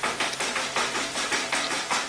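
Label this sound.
tapping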